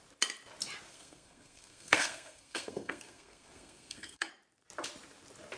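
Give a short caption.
Cutlery clinking against plates during a meal.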